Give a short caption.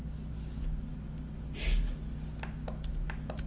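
Scattered clicks of a computer mouse and keyboard.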